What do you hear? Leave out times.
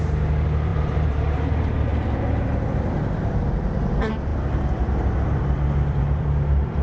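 Heavy diesel logging trucks passing close by one after another, their engines running with a steady low drone.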